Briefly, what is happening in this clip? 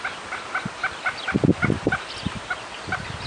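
Wild birds calling.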